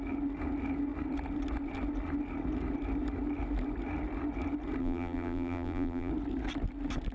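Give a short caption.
Steady rush of wind and rolling mountain-bike noise on a dirt track, picked up by a camera mounted on the moving bike or rider, with a constant low rumble.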